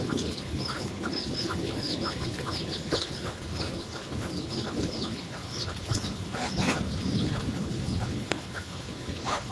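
Leafy moringa sprigs rustling and shaking as they are gripped and pulled off the branch by hand, with a bird chirping repeatedly, about two short high calls a second, until near the end.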